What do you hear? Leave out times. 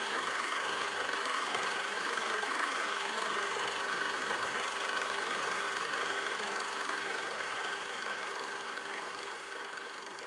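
A few loud sharp bangs and knocks from a film fight scene that die away.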